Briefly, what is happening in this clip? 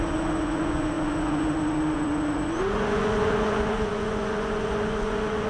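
Brushless outrunner electric motor and propeller of an RC Cessna 182, recorded onboard, whining at steady pitches that step up and down with the throttle.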